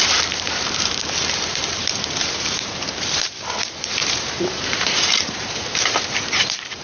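Small campfire of dry dead sticks just catching, crackling with scattered sharp snaps over a light hiss. Sticks are shifted on the fire by hand, with two louder snaps, one about midway and one near the end.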